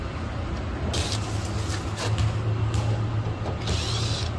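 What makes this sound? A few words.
cordless screwdriver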